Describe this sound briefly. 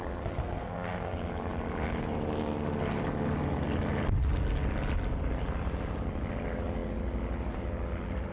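Distant battle reenactment ambience: propeller aircraft engines droning overhead, with scattered sharp cracks of gunfire and thumps of explosions.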